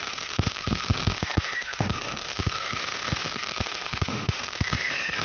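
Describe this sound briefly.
Fireworks going off in a dense run of crackling pops, with a few faint whistles that rise and fall.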